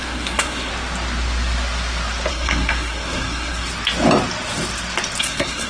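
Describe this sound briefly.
Ground-beef rolls sizzling and crackling in hot oil in a frying pan as they begin to brown.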